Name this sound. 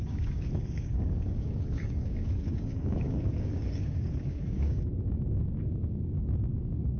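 rumble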